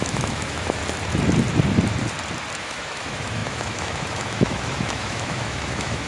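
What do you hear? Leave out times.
Steady rain falling on wet pavement.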